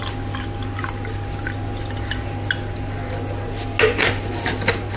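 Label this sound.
water pouring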